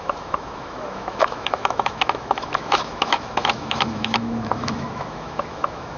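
A quick, irregular run of sharp clicks and taps, a few at first, then a dense cluster for about three seconds, then a few stragglers.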